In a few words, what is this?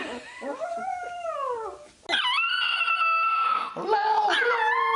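puppy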